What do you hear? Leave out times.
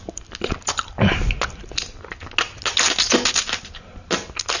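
Close-miked wet mouth sounds of sucking and licking a candy: a quick run of sharp wet clicks and smacks.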